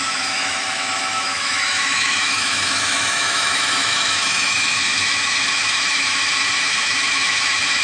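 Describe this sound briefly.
The 1.5 HP vacuum pump of a single-bucket milking machine running with a steady mechanical drone.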